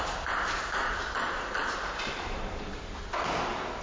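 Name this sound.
table tennis ball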